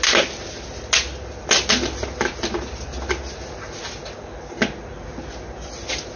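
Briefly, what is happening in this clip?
Scattered sharp knocks and clicks from a wooden bottle rack feeder and its milk bottles being bumped and handled while fawns feed.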